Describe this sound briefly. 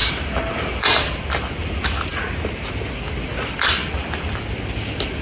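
Close-miked eating sounds: sharp mouth clicks and smacks as a Khmer dessert pastry is bitten and chewed. There are about five spread unevenly.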